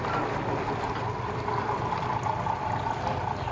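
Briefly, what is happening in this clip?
Boat engines idling at low speed.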